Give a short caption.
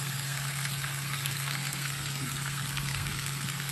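Shredded cabbage sizzling and frying in a cast-iron skillet as it is stirred, a steady hiss over a low hum.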